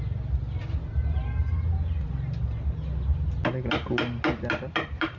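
A quick run of about nine sharp knocks, roughly five a second, from a mallet striking a carving chisel into the wood block. They come over a steady low hum that fades out as the knocks begin.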